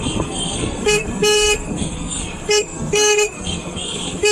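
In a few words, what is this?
vehicle horn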